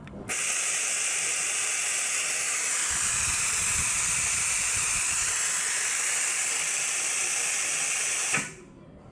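Compressed air hissing through the built-in vacuum ejector of a Convum SGP sponge vacuum gripper while its foam pad holds a plastic bottle by suction. The steady hiss starts abruptly with a click about half a second in and cuts off sharply about a second before the end, when the air is shut off.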